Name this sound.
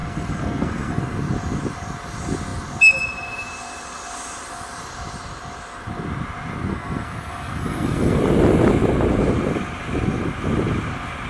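diesel locomotive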